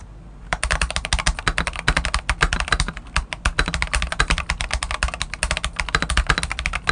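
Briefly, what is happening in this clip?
Typing on a stock Keychron V1 mechanical keyboard with Akko CS Ocean Blue switches and CSA-profile PBT keycaps. A few keystrokes come first.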